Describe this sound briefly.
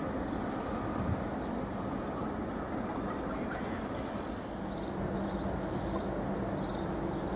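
Low, steady rumble of the passing container ship Maersk Newcastle.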